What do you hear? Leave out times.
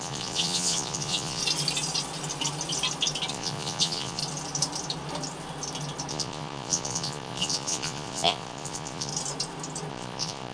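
Hot oil crackling and sizzling around quail frying in a steel kadai, with a steel ladle knocking and scraping against the pan as pieces are lifted out.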